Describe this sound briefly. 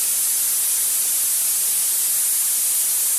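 Pressure cooker whistle blowing: a loud, steady hiss of steam venting through the weight valve, the signal that the cooker has come up to pressure.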